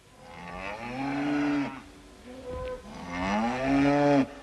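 Two long cow moos, each rising in pitch and then held, about a second and a half apart. This is the little ghost Labolina imitating a cow, and the queen and her maid take it for a cow loose in the castle.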